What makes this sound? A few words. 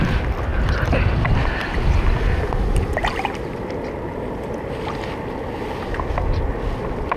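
water splashing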